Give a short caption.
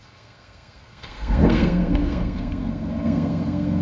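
Car door and cabin clicks and thunks.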